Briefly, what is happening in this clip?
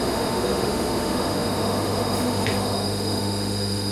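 Steady electrical hum.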